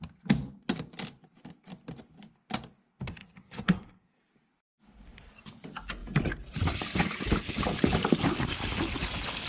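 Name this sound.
water pouring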